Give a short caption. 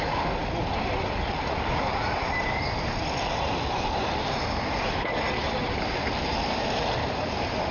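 Electric 1/8-scale RC off-road buggies racing on a dirt track, heard as a steady rushing noise with wind on the microphone.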